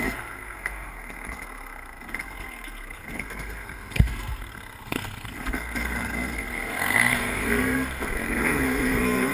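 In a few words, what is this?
motorcycle engine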